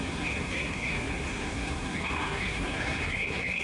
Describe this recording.
A small forest during the spring in Missouri. Some birds are singing. Sound recorded by a MS setup Schoeps CCM41+CCM8 Sound Devices 788T recorder with CL8 MS is encoded in STEREO Left-Right recorded in may 2013 in Missouri, USA.